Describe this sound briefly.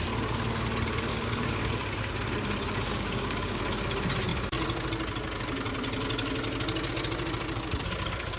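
Massey Ferguson 240 tractor's three-cylinder diesel engine running steadily as the tractor is driven along. Its note shifts slightly with the throttle a few times.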